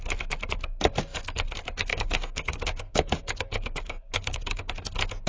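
Rapid typing: a fast, irregular run of key clicks, several a second, with one brief pause near the end.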